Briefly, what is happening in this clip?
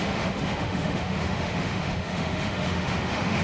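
Passenger coaches of a steam-hauled train rolling past close by, with a steady rumble and the clickety-clack of wheels over rail joints.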